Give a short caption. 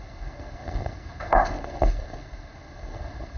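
Chef's knife slicing through a block of extra-firm tofu and knocking down onto a bamboo cutting board.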